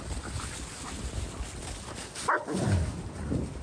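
A dog gives one short, sharp bark about two and a half seconds in while dogs play-fight, with dry leaves rustling under their paws.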